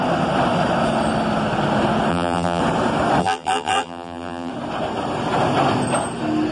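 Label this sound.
log truck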